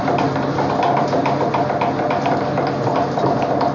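Vertex K6 milling vise being slid by hand across the cast-iron mill table: light metal scraping and small clicks, with a sharper knock near the end. A steady low hum runs underneath.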